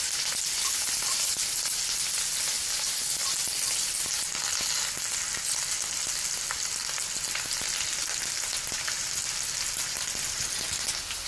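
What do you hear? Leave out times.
Pieces of pollock roe frying in canola oil in a pan: a steady sizzle with many small pops and crackles, the roe eggs bursting as they cook.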